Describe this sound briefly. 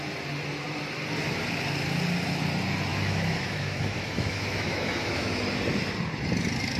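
Steady outdoor traffic noise from a road below, a constant hiss with a low engine hum from passing vehicles.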